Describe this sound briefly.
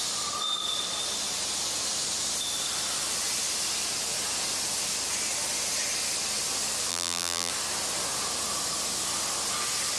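Steady hissing machinery noise of an automated cold forging production line.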